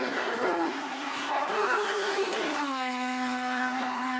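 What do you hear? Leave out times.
A race car's engine running hard on a hillclimb course.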